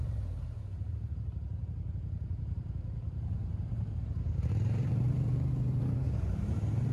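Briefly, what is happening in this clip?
ATV engines running and revving, the note rising and falling with the throttle.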